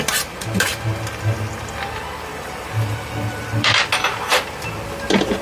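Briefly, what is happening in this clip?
Stainless-steel mesh skimmer clinking and knocking against a stainless-steel pot as blanched king oyster mushrooms are scooped out of boiling water. The sharp metal clinks come in irregular clusters.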